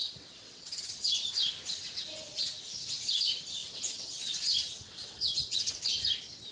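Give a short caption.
A graphite pencil scratching across paper, recorded close: quick runs of short strokes with brief pauses between them.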